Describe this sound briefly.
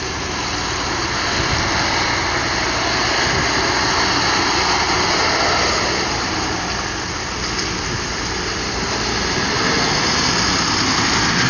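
A 4x4's engine running as it drives through a river ford. It grows louder as the vehicle approaches.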